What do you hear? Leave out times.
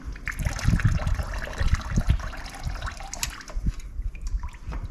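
Engine oil trickling and dripping as the oil filter on a Rotax aircraft engine is worked by hand during an oil change, with a few light knocks.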